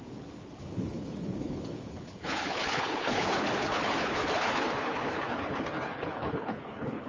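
Thunderstorm: rain with rumbling thunder. About two seconds in, the storm abruptly grows much louder and hissier. It stays that loud for several seconds, then cuts off suddenly near the end.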